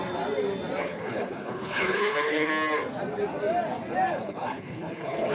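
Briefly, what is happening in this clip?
Cattle mooing.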